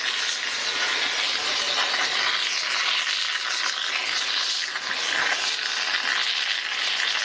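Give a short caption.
Steady, loud hiss of steam escaping from the ČSD class 354.1 steam tank locomotive 354.1217.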